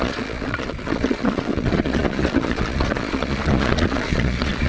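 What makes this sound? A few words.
bicycle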